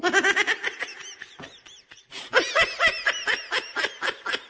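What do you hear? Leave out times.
Someone laughing hard in a long run of quick, high-pitched laughs.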